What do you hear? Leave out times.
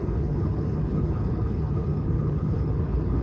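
Cabin noise inside an Airbus A220-300 on approach, its Pratt & Whitney PW1500G geared turbofans and the airflow giving a low, steady noise with a faint even whine above it.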